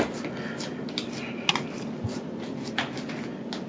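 Gloved hands pressing and patting raw ground meat into a loaf on a sheet pan: faint, irregular soft clicks and squishes, several a second.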